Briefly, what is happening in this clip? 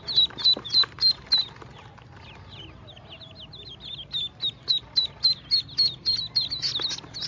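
Newly hatched ducklings peeping.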